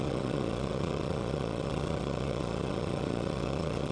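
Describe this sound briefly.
Small gasoline engine of a portable circular-blade sawmill running steadily at a constant speed.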